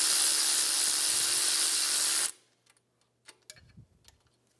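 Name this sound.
power ratchet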